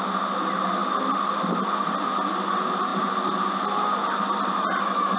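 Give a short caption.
Steady background hiss with a constant hum underneath, unchanging throughout and with no speech.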